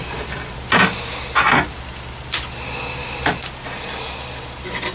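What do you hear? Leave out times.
Hobby knife trimming excess FEP film from a resin printer vat frame and the film being handled: scattered faint clicks and short scraping sounds.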